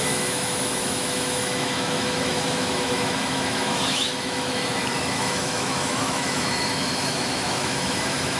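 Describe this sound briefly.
Woodworking CNC machining center running, its spindles cutting and shaping a wooden workpiece: a loud, steady machine whine and rush.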